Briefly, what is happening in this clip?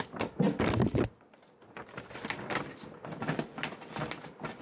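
Honeybees buzzing over an opened hive, a steady hum, with scattered knocks and handling noises.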